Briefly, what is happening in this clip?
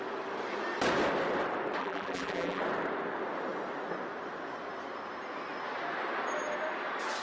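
A staged stunt car crash involving a taxi.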